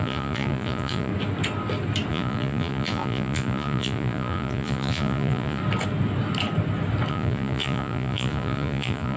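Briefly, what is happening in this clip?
Close-up eating sounds of a person chewing fried tilapia taken by hand: irregular wet mouth clicks and smacks.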